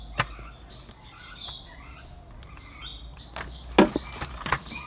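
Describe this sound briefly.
Clicks and knocks of a scooter's plastic wiring connectors being handled, wiggled and pulled apart.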